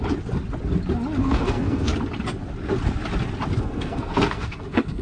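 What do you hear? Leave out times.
Wind rumbling on the microphone aboard a small boat at sea, with water washing around the hull and a few light knocks from handling gear.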